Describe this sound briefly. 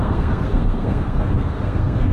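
Wind buffeting the microphone of a cyclist riding at road speed: a steady low rumble.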